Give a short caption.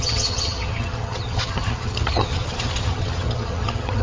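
Bees and flies buzzing steadily as they forage at manzanita flowers.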